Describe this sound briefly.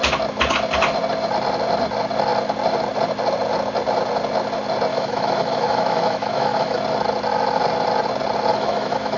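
Four WD Black 4 TB 7200 rpm hard drives (WD4004FZWX) spinning with a steady hum and a few single head-seek clicks.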